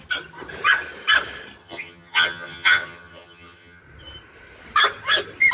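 American pit bull terrier barking in short, sharp barks during play with a rope toy, several in quick succession and then a couple more about five seconds in.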